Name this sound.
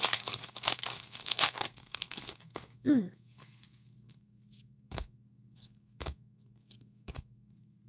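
foil wrapper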